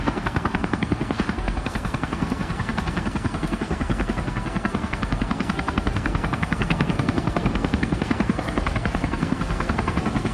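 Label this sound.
gunfire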